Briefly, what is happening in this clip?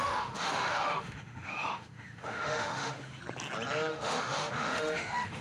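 A flock of white domestic geese honking, many short calls overlapping one after another.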